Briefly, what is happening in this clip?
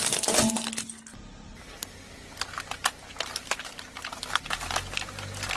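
A car tyre rolling over and crushing plastic toys and containers: plastic cracking and crunching in several bursts.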